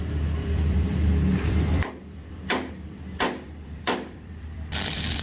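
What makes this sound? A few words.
metal knocks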